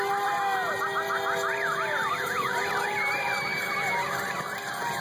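Several sirens going at once, their pitches sweeping up and down over each other, some in fast yelps and some in slower wails, with a steady held horn under them that stops a little past the middle.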